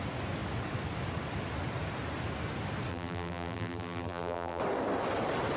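Steady rush of white water from river rapids and a waterfall. It turns suddenly louder about four seconds in, then eases a little a second later.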